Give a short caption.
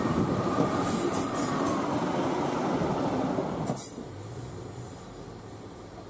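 Northern Class 150 Sprinter diesel multiple unit running past on curved track: diesel engine and wheel noise with a thin steady squeal from the wheels on the curve.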